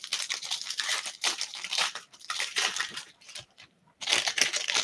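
Foil wrapper of a hockey card pack crinkling and tearing as it is pulled open by hand, in two stretches with a short pause a little before the end.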